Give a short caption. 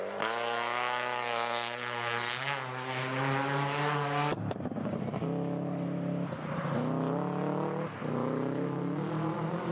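Racing car engines revving hard on a gravel circuit.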